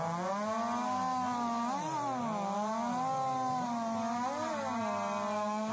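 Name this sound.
chainsaw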